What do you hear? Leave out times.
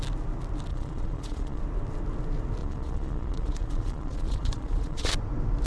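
Interior noise of a Nissan sedan on the move.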